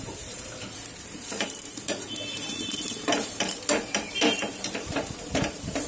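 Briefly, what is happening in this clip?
Methi paratha frying in a little oil on a nonstick tawa over medium heat: a steady sizzle. A spatula presses and scrapes it against the pan, giving sharp clicks and taps.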